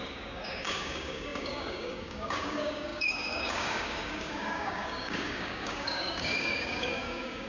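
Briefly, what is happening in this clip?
Badminton rally in a large sports hall: repeated sharp racket strikes on the shuttlecock, short squeaks of court shoes on the floor, and indistinct voices of players and onlookers echoing in the hall.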